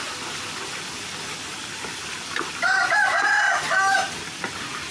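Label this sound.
rooster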